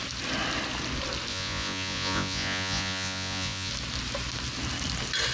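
Chicken, onions and garlic frying in a pan, sizzling steadily. Near the end there is a short burst of clattering and scraping in the pan, louder than the sizzle.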